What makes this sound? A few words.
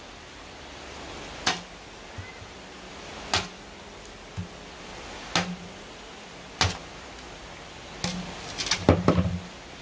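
knocks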